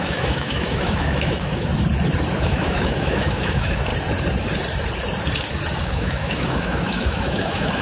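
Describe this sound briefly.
Heavy rain pouring down steadily in a storm, with water gushing and running off over a flooded street.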